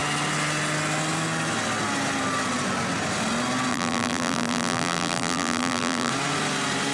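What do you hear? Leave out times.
Snowmobile engine running steadily at trail speed, heard close up from the riding sled.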